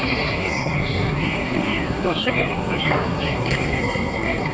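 Birds chirping in short repeated calls over a steady, faint high-pitched tone and general outdoor background noise.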